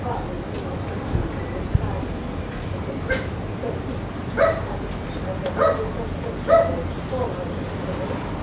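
Crickets trilling steadily in a high, unbroken pulse. Four short pitched sounds stand out in the middle, about a second apart.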